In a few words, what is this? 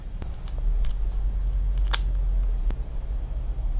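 tweezers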